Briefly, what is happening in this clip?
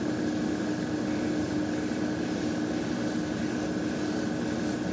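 Mr Hobby PS-290 trigger airbrush hissing steadily as it sprays a thin, dusty coat of Mr Surfacer 1000 primer, over a steady low hum.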